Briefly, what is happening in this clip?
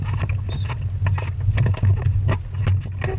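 Pacer sailing dinghy under way: water slapping and splashing against the hull with many short, sharp knocks, over a steady low rumble of wind on the microphone.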